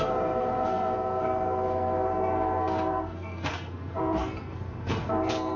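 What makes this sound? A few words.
train horn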